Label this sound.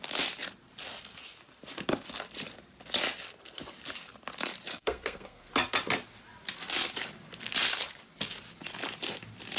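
slime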